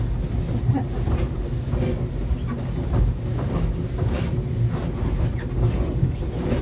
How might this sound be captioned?
Soundscapes > Other
Talyllyn Railway
Recording from the inside of a train carriage on the Talyllyn heritage railway. You can hear the clanking of the train and a whistle at the end.
clatter, locomotive, rail, whistle